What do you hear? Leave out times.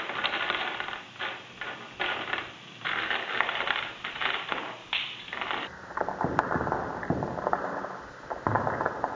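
Battery-powered Lego rubber-band minigun firing: its electric motor and worm-gear gearbox rattling with a dense stream of clicks as rubber bands release, with wooden blocks clattering as they are knocked down.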